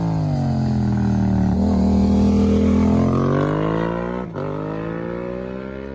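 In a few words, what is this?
motorcycle engine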